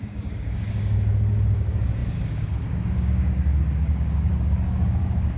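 A vehicle engine running: a steady low hum that shifts lower about three seconds in.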